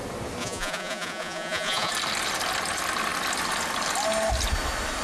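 Water poured from a pitcher into a Keurig K55 coffee maker's water reservoir to refill it. It is faint and starts about two seconds in.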